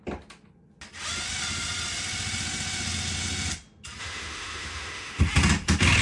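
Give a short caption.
Skil cordless drill driving screws to fix an expansion-tank bracket to the wall.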